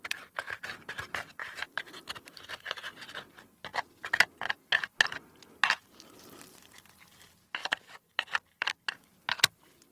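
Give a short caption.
Wet squelching and crackling as raw soy-marinated crab (ganjang-gejang) is squeezed and broken apart by gloved hands, and its shell is scraped out. The sound comes as irregular clicks and snaps in several busy spells.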